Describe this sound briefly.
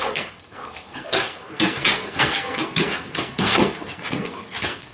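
Golden retrievers whining and whimpering in a rapid, irregular run of short bursts, an excited greeting between a puppy and a returning adult dog.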